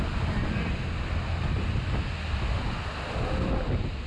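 Steady rushing roar of a waterfall and churning water close by, with heavy wind buffeting the microphone.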